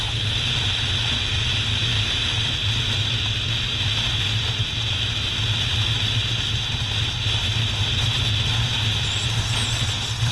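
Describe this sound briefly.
Motorcycle riding steadily at road speed: a constant low engine hum under rushing wind and road noise, with no change in pace.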